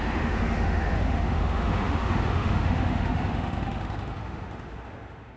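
Motorcycle engines running at low speed as police motorcycles ride past, a steady low rumble that fades out over the last couple of seconds.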